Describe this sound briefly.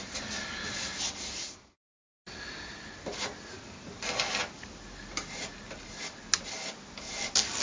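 Masking tape being handled, torn and rubbed down onto a wooden drawer front in irregular scratchy bursts.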